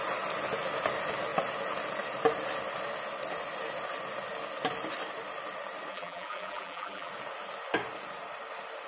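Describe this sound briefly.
Ground chilli paste sizzling as it goes into hot mustard oil with fried spices in a pan, the sizzle slowly dying down, broken by a few sharp clicks.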